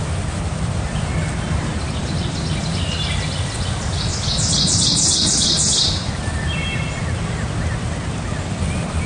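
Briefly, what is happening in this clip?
Wild turkeys gobbling.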